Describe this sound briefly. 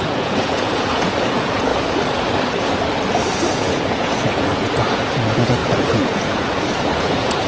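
Mountain stream flowing: a steady, unbroken rush of water.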